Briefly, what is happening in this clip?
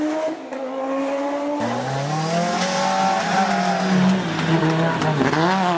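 Group B rally car engines, an Audi Sport Quattro among them, revving hard and falling back in pitch again and again through gear changes as the cars pass on a tarmac stage. Several short passes follow one another.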